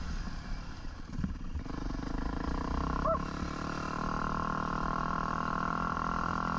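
Off-road dirt bike engine running at a steady pitch. A short rising-and-falling chirp comes about three seconds in.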